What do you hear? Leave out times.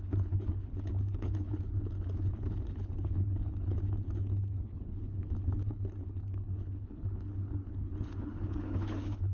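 Mountain bike rolling over a rocky gravel trail, heard from a handlebar-mounted camera: a steady low rumble of wind and vibration with constant small clicks and rattles from tyres and frame on the stones.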